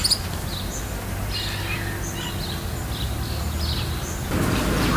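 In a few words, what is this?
crow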